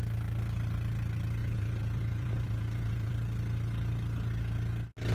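A fishing boat's engine running steadily, a low, even hum. It cuts out for an instant a little after four and a half seconds in and comes back slightly louder.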